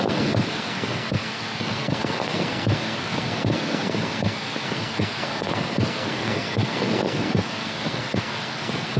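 Heartbeat picked up close to a microphone: short thuds, some in close pairs, about two a second, over a steady low hum.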